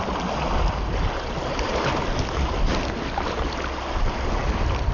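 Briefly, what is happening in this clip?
Wind buffeting the microphone over small waves lapping against a rocky sea shore.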